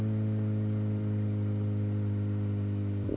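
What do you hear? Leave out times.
BMW S1000R's inline-four engine on the overrun and light throttle, heard from the rider's seat. The engine note climbs, holds and drops again several times as the throttle is rolled on and off, with a sharp click now and then.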